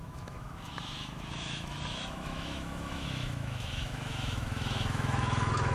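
A motor vehicle's engine grows steadily louder as it approaches and passes close by, loudest about five and a half seconds in.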